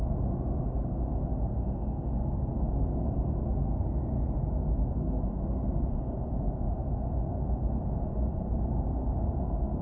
Vilnius, Lithuania, kartodrom
Inside kartodrom. My kid riding karting. LOM geophone placed on windowsill inside the kartodrom.
Vilniaus miesto savivaldybė, Vilniaus apskritis, Lietuva, 28 May, ~12:00